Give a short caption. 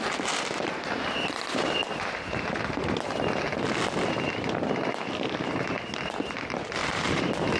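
Fireworks going off in large numbers at once: a dense, unbroken run of bangs, pops and crackling with no pause.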